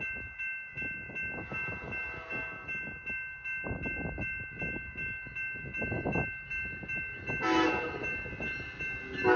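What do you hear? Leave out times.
Amtrak California passenger train, a Siemens SC-44 Charger locomotive with a cab car, going over a grade crossing: wheels rumbling and clattering on the rails while the crossing bells ring steadily.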